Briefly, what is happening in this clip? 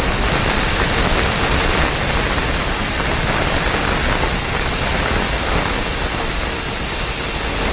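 Twin 70 mm electric ducted fans of an RC F-22 model jet running steadily in flight, a thin steady whine under heavy wind rush, as picked up by a camera riding on the airframe.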